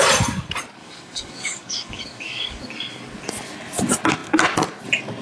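Coffee cups being picked up and handled: a loud scuffing burst right at the start, then a quick run of sharp clicks and knocks of cups and crockery from about three and a half to five seconds in.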